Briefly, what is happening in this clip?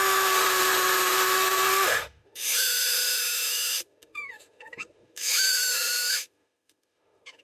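DeWalt 20-volt battery chainsaw's electric motor spinning up with a rising whine.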